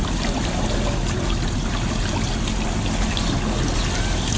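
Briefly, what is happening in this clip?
Steady low rumble of the charter boat's idling engine and wind on the microphone.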